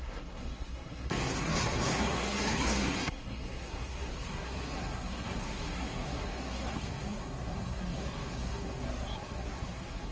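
Large truck engine running steadily with a low hum, louder with a burst of hiss for about two seconds shortly after the start, then settling back to a steady run.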